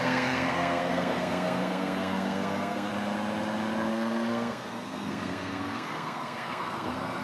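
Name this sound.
race car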